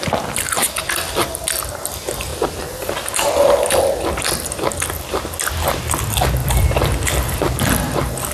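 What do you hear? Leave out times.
Close-miked chewing of a mouthful of rice and curry eaten by hand, with many small sharp mouth clicks.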